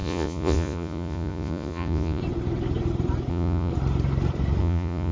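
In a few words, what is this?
vehicle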